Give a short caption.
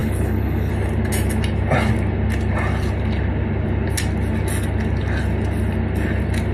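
A person biting and chewing raw sugarcane and sucking the juice from its fibres, with scattered short wet crunches and clicks, over a steady low hum.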